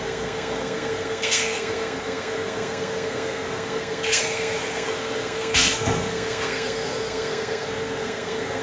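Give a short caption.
Steady hum of a Long Island Rail Road M7 railcar heard from inside its small restroom.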